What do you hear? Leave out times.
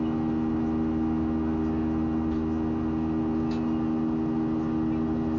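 Boeing 737 jet engines heard from inside the passenger cabin in flight: a loud, unchanging drone with a steady hum and a rush of air.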